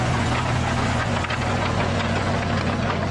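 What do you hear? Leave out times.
Vintage Bristol 25 crawler dozer's engine running steadily as the dozer works.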